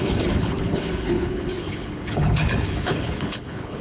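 Hydraulic injection molding machine running, with a steady low hum. A louder low clunk comes about two and a half seconds in, followed by a few sharp clicks.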